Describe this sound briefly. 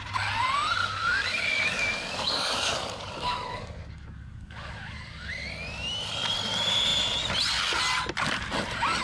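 Losi Baja Rey RC trophy truck's electric motor and drivetrain whining, the pitch sweeping up and down again and again as the throttle is worked, over the noise of the tyres on dirt.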